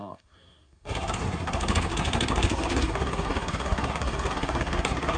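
A Ford tractor's diesel engine works hard as it backs a rear scraper blade into a heap of soil. It comes in abruptly about half a second in and runs loud, with a fast, even firing beat.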